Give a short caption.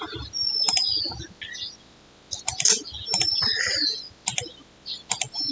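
Computer mouse clicking repeatedly as frame members are selected one after another.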